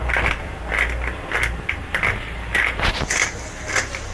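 Grinder-cap pepper bottle being twisted by hand, crushing whole black peppercorns: a gritty crunch with each twist, about two a second.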